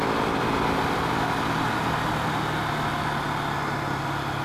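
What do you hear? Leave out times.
Motorcycle engine heard from the rider's seat over wind rush.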